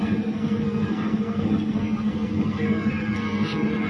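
Engines of single-seater race cars idling together on the grid, a steady low hum, with people's voices in the background.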